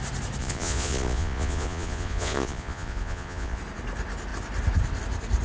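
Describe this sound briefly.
Colored pencil rubbing lightly over drawing paper in cross-hatching strokes. The paper sheet slides and rustles as it is turned.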